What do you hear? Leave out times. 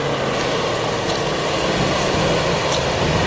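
Land Rover Defender engine running under load as the vehicle drives through deep snow, tyres churning the snow.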